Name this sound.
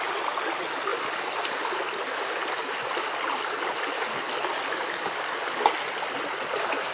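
stream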